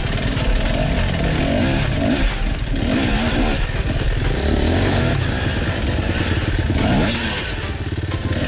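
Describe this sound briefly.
Dirt bike engine under way off-road, its revs rising and falling over and over as the throttle is worked.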